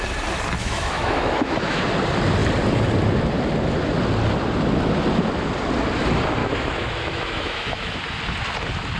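Subaru Forester driving through a shallow, rocky creek: water rushing and splashing up around the front wheel as the tyre churns over the stones. The rushing swells toward the middle and slowly dies away.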